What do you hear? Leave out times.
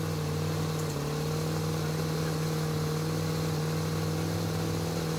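MerCruiser 350 (5.7-litre V8) marine engine with throttle-body injection running rough.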